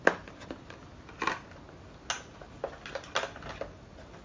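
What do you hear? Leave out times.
Cardboard product box being handled and turned over: a string of short, sharp taps and clicks at irregular intervals.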